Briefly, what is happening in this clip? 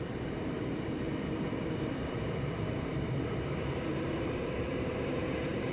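Seoul Subway Line 9 train running between stations, heard from inside the passenger car: a steady rumble of wheels on rail.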